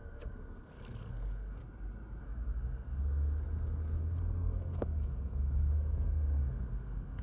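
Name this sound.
car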